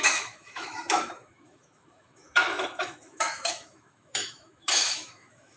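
Metal cookware clattering as a kadhai and stainless steel bowls are picked up and set down, in about six separate clanks and scrapes.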